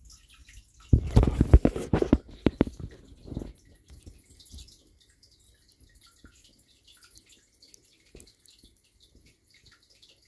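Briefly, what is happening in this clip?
Giant land snail rasping at a carrot: a steady run of tiny wet clicks and crackles.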